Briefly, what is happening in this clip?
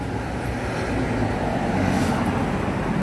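Street traffic noise.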